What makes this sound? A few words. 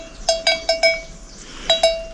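animal bell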